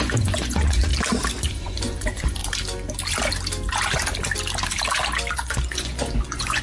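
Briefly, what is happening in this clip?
Hands washing raw beef ribs in a stainless steel bowl of water in a sink: irregular sloshing, splashing and dripping as the meat is turned and rubbed.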